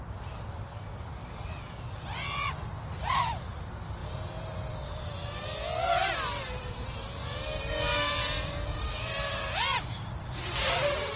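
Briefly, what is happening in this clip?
Small FPV quadcopter with 1105 6000KV brushless motors on a 3S battery and 3-inch 3025 propellers, buzzing as it flies acro, its whine sweeping up and down in pitch with repeated sharp throttle punches.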